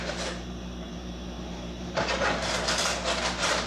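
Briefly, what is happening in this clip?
Kitchen clatter from someone working off to the side.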